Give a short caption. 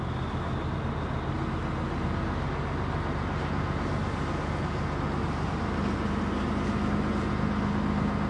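Large truck engine running steadily, as of a fire engine pumping water to a hose line.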